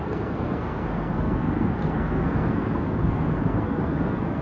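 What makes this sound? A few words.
aircraft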